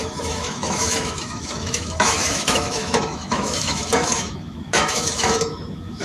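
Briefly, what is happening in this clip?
Metal spoon stirring coconut milk in a metal pot, with a run of irregular scrapes and clinks against the pot.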